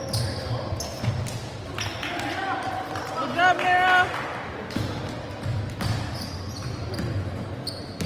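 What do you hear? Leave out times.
A basketball bounces on a hardwood gym floor in short, scattered knocks.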